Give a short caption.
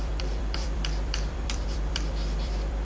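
Chalk on a blackboard while an equation is being written: a series of short, irregular taps and scratches over a steady low hum.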